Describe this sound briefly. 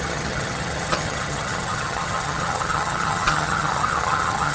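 Mazda 3 engine idling, run so the freshly added automatic transmission fluid circulates.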